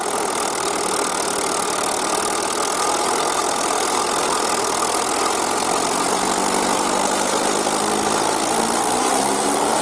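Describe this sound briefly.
Diesel engines of a Mahindra tractor and a backhoe loader running under load, the engine pitch rising and falling a few times as the tractor pulls a loaded trolley out of mud with the backhoe pushing.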